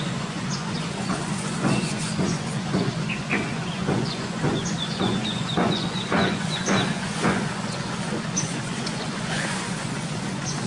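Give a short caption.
Outdoor ambience of small birds chirping.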